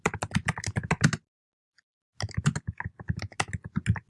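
Typing on a computer keyboard: a fast run of key clicks, a pause of about a second, then another run of typing.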